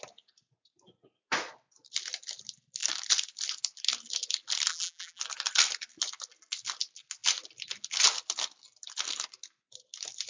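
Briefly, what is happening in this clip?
A boxed Panini Prominence football card pack being torn open by hand: its cardboard and wrapper tear and crinkle in irregular bursts, with a few sharp snaps.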